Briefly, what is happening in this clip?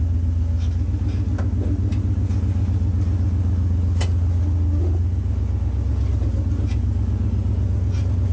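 Off-road vehicle's engine running at low speed while crawling over rock, a steady low rumble heard from inside the cab, with scattered knocks and rattles.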